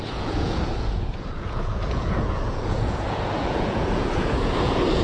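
Wind buffeting the microphone over the steady wash of ocean surf breaking on the beach.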